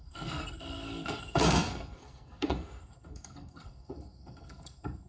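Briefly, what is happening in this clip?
Scattered clicks and knocks of gloved hands and tools on metal terminal hardware.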